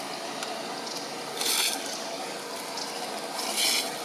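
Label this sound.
leaf rustling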